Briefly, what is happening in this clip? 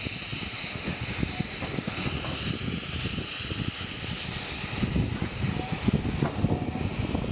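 Steam train moving slowly through a station, heard from an open carriage window: a steady rushing hiss of steam and air.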